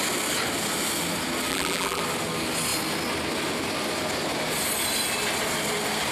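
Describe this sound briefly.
Loaded autorack freight cars rolling past close by: a steady, loud rumble of steel wheels on the rails.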